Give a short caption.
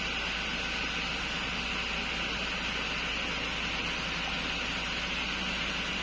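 Toyota Fortuner's 2.8 four-cylinder turbodiesel idling at about 850 rpm, a steady hum and hiss with no change in speed.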